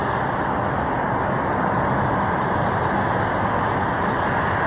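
Diesel locomotive of VIA Rail's The Canadian approaching, its rumble growing steadily louder. A brief, high, thin tone sounds for about a second near the start.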